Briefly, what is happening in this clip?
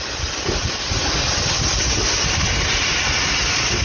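SNCF 241P steam locomotive moving slowly past at close range, its steam hissing steadily over a low rumble of the running gear, with scattered knocks and clanks. The sound grows louder as the engine draws near.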